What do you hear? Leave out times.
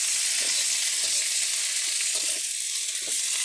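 Cabbage, carrots and green beans sizzling loudly in a steel wok over a hot wood fire, with a metal spatula scraping and clinking against the pan many times as they are stir-fried.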